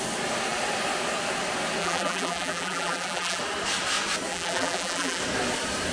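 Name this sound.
hiss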